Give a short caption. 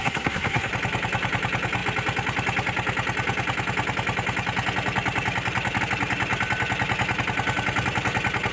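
Mini tractor's diesel engine running steadily with a rapid, even clatter, heard close up from the driver's seat as it moves between crop rows.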